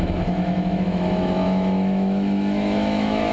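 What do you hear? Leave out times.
Race car engine heard from inside the cockpit under hard acceleration.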